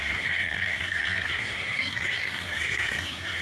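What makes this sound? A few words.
frogs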